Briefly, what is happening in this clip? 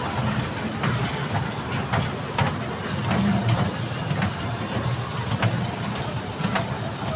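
Amusement kiddie train running past on its track with a steady low rumble.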